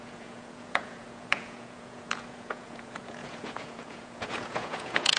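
Vinyl tint film ticking and crackling as it is stretched and pressed by hand over a tail light lens: scattered sharp ticks about once a second, bunching into a run of crackles near the end, over a faint steady low hum.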